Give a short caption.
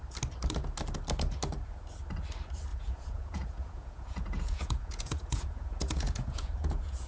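Typing on a computer keyboard.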